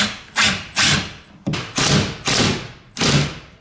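Cordless impact driver run in about eight short trigger bursts, driving a screw through drywall to pull the loose drywall tight at the window edge.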